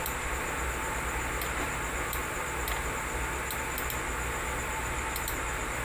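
Computer mouse clicking about a dozen times at irregular intervals, several as quick double clicks, over a steady faint hum and hiss.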